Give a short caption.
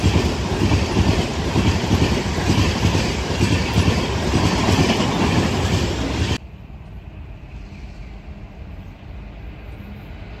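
A train passing at speed, its wheels clattering rapidly over the rail joints in a loud, dense rattle.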